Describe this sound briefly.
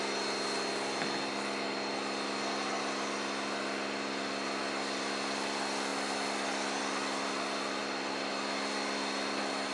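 Electric pressure washer (Kärcher K1700 Cube) running steadily under load while feeding a foam cannon: a motor-and-pump whine over the hiss of the foam spray.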